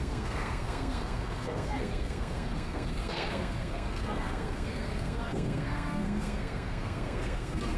民生市場, Luodong Township - Walking through the traditional market
Walking through the traditional market, Traffic Sound, Indoor market
Sony PCM D50+ Soundman OKM II